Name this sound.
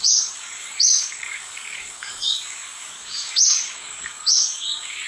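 bird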